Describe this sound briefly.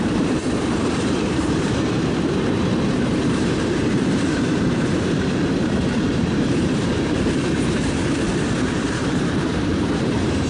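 Freight cars (boxcars, covered hoppers, a tank car) rolling past close by: a steady rumble and clatter of steel wheels on the rails, with brief high-pitched wheel squeals now and then.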